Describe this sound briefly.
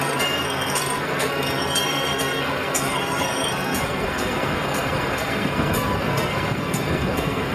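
Level-crossing warning bell ringing in rapid regular strokes as the barriers come down, over a steady low engine idle.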